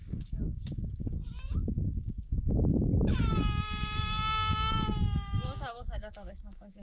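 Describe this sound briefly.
A small child crying.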